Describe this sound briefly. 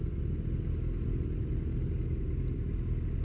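Motorcycle engines running steadily at low speed, a slow ride among other motorcycles.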